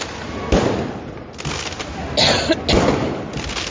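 Fireworks overhead: aerial shells bursting with two sharp bangs about two seconds apart, each fading away afterwards, and a brief hissing crackle just before the second bang.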